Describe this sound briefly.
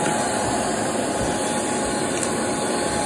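Shark vacuum cleaner running steadily while it is pushed over carpet, with a few short sharp clicks of debris being sucked up the wand.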